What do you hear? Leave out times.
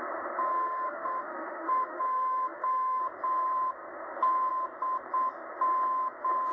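Morse code (CW) tone of about 1 kHz from a Tecsun H-501x shortwave receiver in upper-sideband mode, sending the letters NJDM over steady band hiss.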